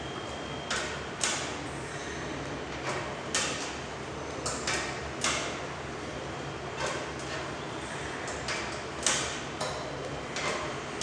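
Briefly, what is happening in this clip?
Vasa swim trainer in use: the bench carriage slides along its inclined rail while the cable handles are pulled through swim strokes.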